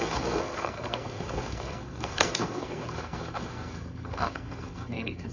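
Black plastic trash bag rustling and crinkling as gloved hands dig through it, with a sharp knock about two and a half seconds in.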